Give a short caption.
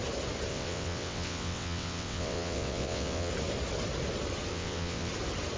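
Steady heavy rain pouring down.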